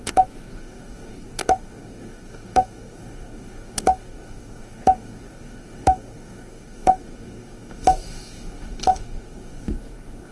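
Steady ticking, about one tick a second, each tick a sharp click with a short pitched pop, from the soundtrack of the video being played. The ticking stops near the end, followed by a single low thump.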